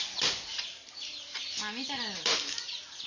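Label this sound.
machete chopping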